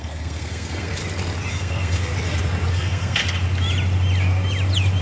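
Small birds chirping in quick, repeated short calls over a steady low rumble, the sound fading up from silence at the start.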